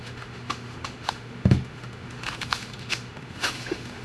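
Small foil toy blind bag crinkling and crackling as it is handled and opened, in scattered short crackles, with one dull bump a little before the middle.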